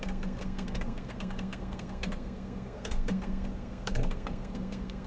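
Typing on a computer keyboard: a quick, uneven run of key clicks, with a steady low hum beneath.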